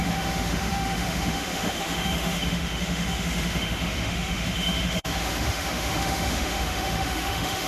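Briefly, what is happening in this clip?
Heavy diesel machinery running steadily.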